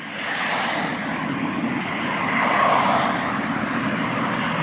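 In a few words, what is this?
roller coaster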